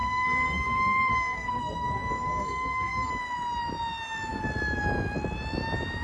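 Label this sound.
fire engine siren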